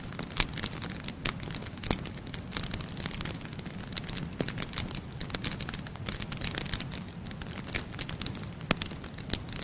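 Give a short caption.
Firewood logs burning in a fireplace, crackling with a dense run of irregular pops and snaps over the low steady rush of the flames.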